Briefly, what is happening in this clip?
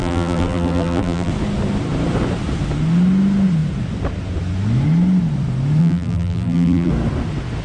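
Jet boat engine running hard, its pitch rising and falling again and again as the throttle is worked through whitewater rapids, over rushing water and wind noise on the microphone.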